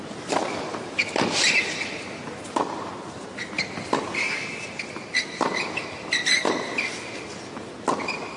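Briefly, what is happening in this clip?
A long tennis rally on a hard court.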